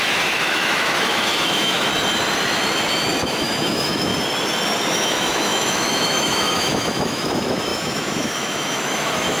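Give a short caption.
Airbus A380's Rolls-Royce Trent 900 turbofan engines spooling up.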